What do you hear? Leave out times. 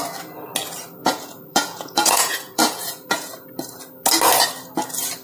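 A metal spoon scraping and clinking against the inside of a stainless-steel mixer-grinder jar as ground chutney is scooped out into a glass bowl: about a dozen irregular clinks and knocks, some with a faint metallic ring.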